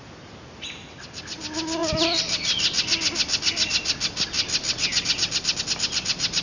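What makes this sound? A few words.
birds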